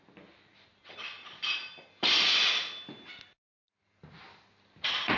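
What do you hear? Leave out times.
A loaded barbell with rubber bumper plates dropped onto the gym floor.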